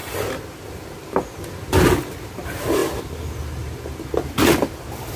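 Soil being scooped and tipped into fabric planter bags: a few short scraping, rustling pours. The loudest comes about two seconds in, another near the end, with a small click just before the first.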